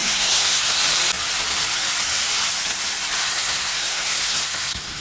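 Marinated chicken breasts sizzling in hot olive oil in a frying pan, a steady hiss that eases a little about a second in and dies down near the end, where a couple of sharp clicks sound.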